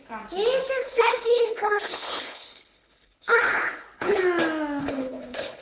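A young child's voice: two drawn-out, high-pitched vocal sounds, with a short hiss between them.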